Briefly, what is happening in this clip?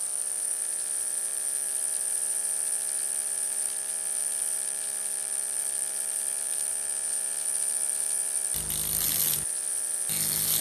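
Small toy DC motor running steadily with a high whine, driving a belt-driven sanding disc.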